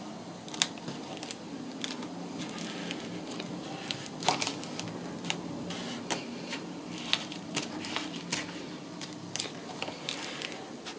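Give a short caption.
Hands pressing and smoothing a paper pocket onto a journal page: faint, scattered paper rustles and light taps over a faint low hum.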